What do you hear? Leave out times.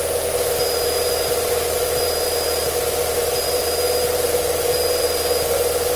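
A Cessna 152's four-cylinder Lycoming engine and propeller droning steadily at climb power, heard inside the cabin.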